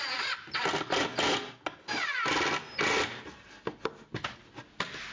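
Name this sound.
drill, drawer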